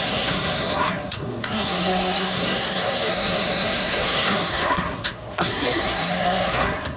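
Hitop CPD16 battery-electric forklift's electric motors whining steadily in three spells. The whine breaks off about a second in and again about five seconds in, with short clicks in each break, and its pitch glides up as it starts again.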